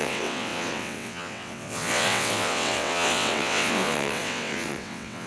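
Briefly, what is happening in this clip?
Boat engine running steadily under the rush of water along the hull and wind on the microphone.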